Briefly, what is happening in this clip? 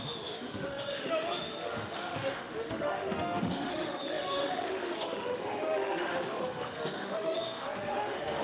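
Basketball game in a gym: the ball bouncing on the court and players' shoes squeaking, under steady crowd chatter and shouts that echo through the large hall.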